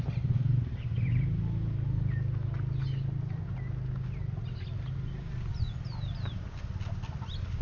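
Birds chirping in short calls over a steady low hum that fades near the end; a thin high whistle slides slowly down in the middle.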